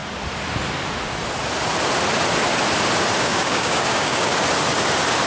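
Huibang Falls, a waterfall about 28 m high running with a great deal of water after heavy rain, pouring steadily. The rush of water grows louder over the first two seconds, then holds.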